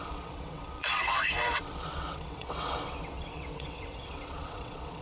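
A short, loud burst of a voice about a second in, starting with a sharp click and cutting off abruptly after under a second, over a steady low hum.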